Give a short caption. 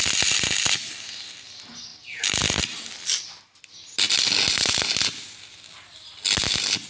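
Electric arc welder laying a string of short tack welds on a steel tube gate frame.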